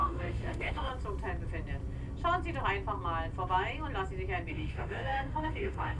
Typical German Train: Annoying Catering Announcement
The German public trains seem to make more money with catering services than with their core business - allthough they deliver equially limited quality in both areas. As a result the audience has to listen to epic recitals of the current menu. These "catering announcements" are repeated after each stop and contain unintended comical effects when the staff reads texts monotonously that are meant to be delivered with enthusiasm and accentuation.